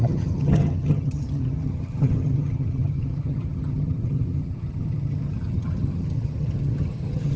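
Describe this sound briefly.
Low rumble of a car's engine and tyres heard from inside the cabin while driving slowly.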